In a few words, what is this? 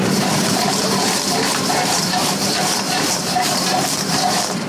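mixing bowl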